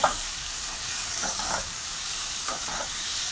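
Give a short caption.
Mushrooms frying in a pan on a camping stove.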